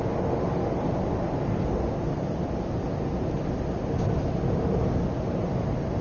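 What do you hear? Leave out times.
Cabin running noise of a Class 345 electric multiple-unit train travelling along the line: a steady low rumble with an occasional faint click.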